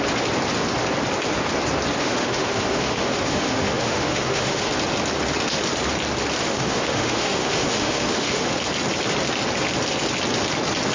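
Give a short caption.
Steady rain falling on a plastic-sheet and tarp roof and on broad leaves.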